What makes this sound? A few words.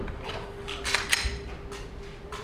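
gunshot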